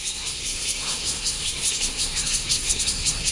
Kanding Rd., Guanshan Township - Cicadas and streams
Cicadas sound, The sound of water, small Town